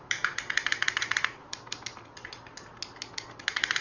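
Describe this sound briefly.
Rapid runs of small sharp plastic clicks and rattles as a small plastic case is handled and worked in the hands.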